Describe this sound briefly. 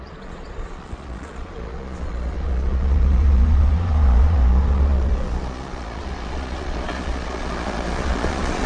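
Steam locomotive 34046 Braunton, a rebuilt Bulleid West Country class Pacific, hauling a passenger train past at speed.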